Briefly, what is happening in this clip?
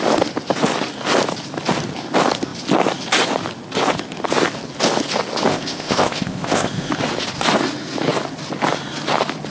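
Footsteps in snow.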